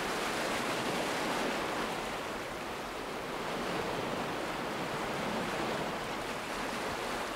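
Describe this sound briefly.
Recorded ocean surf.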